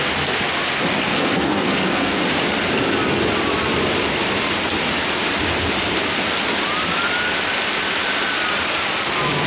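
Heavy rain pouring steadily in a thunderstorm, with low rumbles of thunder swelling about one and a half and two and a half seconds in.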